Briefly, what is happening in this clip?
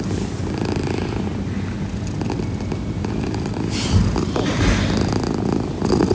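A domestic orange-and-white cat purring steadily while being stroked under the chin.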